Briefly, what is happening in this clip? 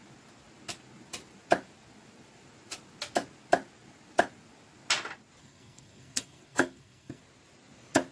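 Machete chopping and trimming split bamboo strips.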